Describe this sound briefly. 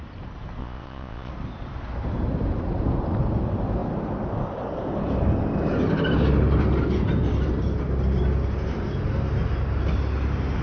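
Road traffic on a city street: cars driving past close by.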